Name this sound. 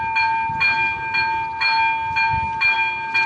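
crossing bell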